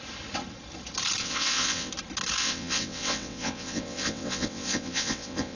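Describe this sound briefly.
Ground coffee poured from a hand grinder's catch cup into a paper filter in a plastic pour-over cone, a soft rustling hiss.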